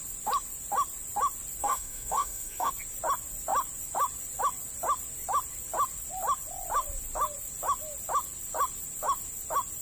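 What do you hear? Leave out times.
White-breasted waterhen calls.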